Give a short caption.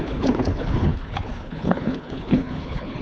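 Wind rushing over the camera microphone and tyres rolling on a dirt singletrack under an electric mountain bike.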